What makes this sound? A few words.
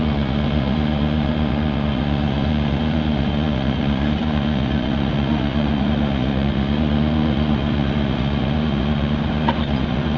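engine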